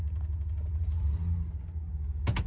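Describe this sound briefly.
Ford 390 FE V8 running at a steady idle with a low exhaust rumble, still cold from a cold start.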